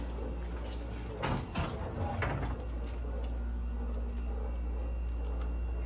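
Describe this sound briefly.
Door and handling knocks.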